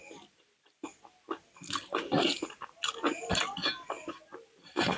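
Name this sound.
chewing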